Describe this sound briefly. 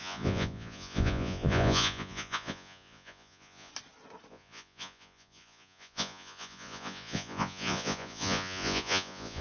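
Cardboard boxes being handled and shifted, with packing tape being picked at and peeled off a box.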